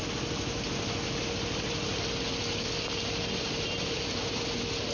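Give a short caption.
Heavy rain pouring onto a road and bare ground, a steady hiss of water with a constant hum underneath.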